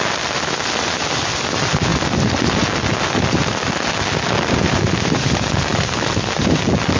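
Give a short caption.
Cyclone rain pouring steadily and splashing on surfaces, a dense continuous hiss with low rumbles that come and go.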